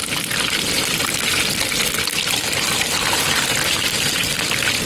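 Hot oil sizzling and crackling steadily as whole masala-coated fish deep-fry in it.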